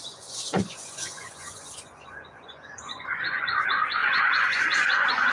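Small songbirds chirping at feeders, with a quick run of short, high, evenly spaced chirps from about two and a half seconds in. There is a sharp click about half a second in, and a rustling noise that grows louder through the second half.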